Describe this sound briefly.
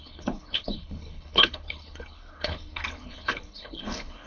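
Irregular metal clicks, taps and scrapes from circlip pliers and a screwdriver prying a stuck part off the layshaft of a Lambretta gearbox, a few louder clicks among many small ones.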